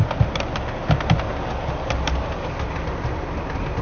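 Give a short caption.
Model railway train running along the track: a steady low rumble of the wheels with irregular sharp clicks as they cross rail joints.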